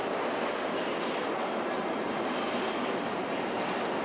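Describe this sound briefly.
R42 subway refuse train running out of the station into the tunnel: a steady, loud rumble of steel wheels on rail, echoing in the underground station.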